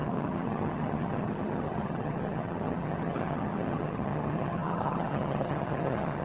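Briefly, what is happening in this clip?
Diesel bus engines running at a bus interchange, a steady low hum.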